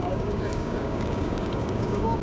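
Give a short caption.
Street noise that starts suddenly after a brief silence: a steady rush of traffic and wind on the microphone, with voices faint underneath.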